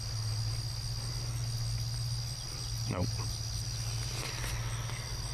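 Steady high-pitched trilling of insects in grassland, with a low steady hum beneath and one brief, short sound about two and a half seconds in.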